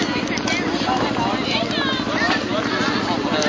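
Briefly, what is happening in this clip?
Indistinct talking of people over a steady low rumble with an even pulse, like a nearby engine idling.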